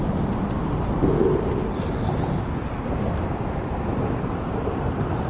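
Steady low rumble of wind and choppy water on the microphone, with no distinct single event.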